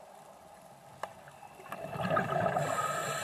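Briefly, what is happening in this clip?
Scuba diver breathing through a regulator, heard underwater.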